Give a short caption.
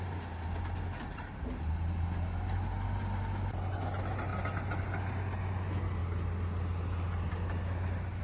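Heavy diesel earthmoving machinery running steadily with a deep drone that dips briefly a few times.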